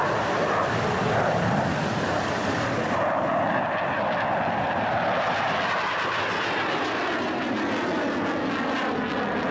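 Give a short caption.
Saab Draken jet fighter's afterburning turbojet, a Rolls-Royce Avon derivative, running loud and steady during a display flypast.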